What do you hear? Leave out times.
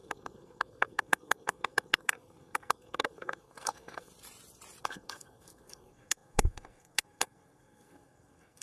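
Rusty steel chisel tapping and scraping against wet rock to free a stone.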